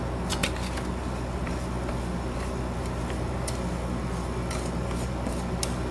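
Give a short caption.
Metal spatulas tapping and scraping on the frozen steel pan of a rolled ice cream cold plate while spreading milk ice cream: a few light taps.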